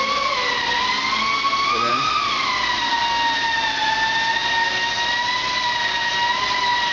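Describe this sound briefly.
Power tool running with a loud, steady high whine whose pitch wavers slowly up and down.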